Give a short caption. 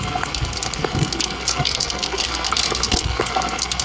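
Steady rain falling on a patio, with many close, sharp drip taps.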